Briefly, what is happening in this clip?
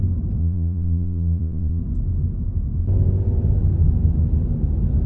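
Steady low rumble of a car driving at road speed, engine and tyre noise heard from inside the cabin.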